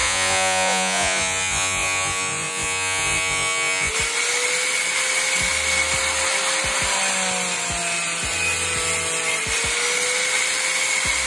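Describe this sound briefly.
Angle grinder fitted with a hacksaw-type cutting disc, running continuously as it cuts through PVC pipe, with a steady high motor whine over the cutting noise.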